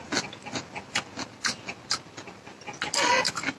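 A person chewing raw cucumber: faint, scattered crunching clicks, with a longer crunching chew about two and a half seconds in.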